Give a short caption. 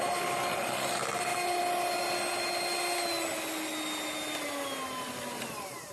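Electric hand mixer running with a steady motor whine, its wire beaters whipping an egg-and-sugar sponge batter in a glass bowl until it is thick and pale.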